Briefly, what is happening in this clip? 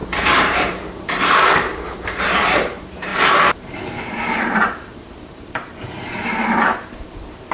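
Mill file stroked across the edge of a curved steel card scraper clamped in a vise.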